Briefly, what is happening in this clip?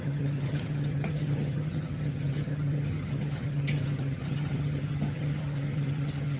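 Hands tearing off and rounding bread dough on a floured cloth: soft rustling, patting and light ticks.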